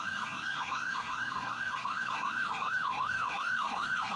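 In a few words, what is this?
siren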